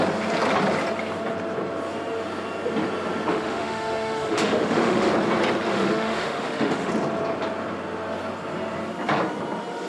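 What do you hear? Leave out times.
Link-Belt 2800 tracked excavator working a pile of broken rock: its diesel engine runs steadily under hydraulic load while rock and steel clatter and knock irregularly, louder in several stretches as the bucket digs and dumps.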